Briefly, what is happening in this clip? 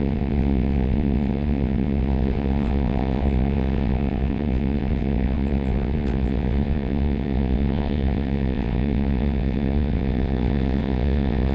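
Shinkansen bullet train running at speed, heard from inside the passenger cabin: a steady, even rumble and rush of running noise.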